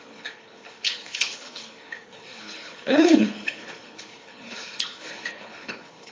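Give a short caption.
Close-miked chewing and wet mouth sounds of eating a crispy-skinned garlic parmesan chicken wing, small crunches and clicks throughout.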